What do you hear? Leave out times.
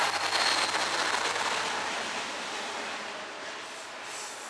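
Norfolk Southern freight train passing close by at speed.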